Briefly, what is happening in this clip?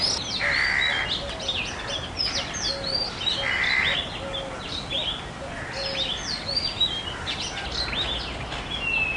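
Outdoor ambience of many small birds chirping and calling in a busy, overlapping chorus of short high notes.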